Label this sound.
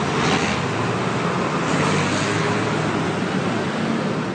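tractor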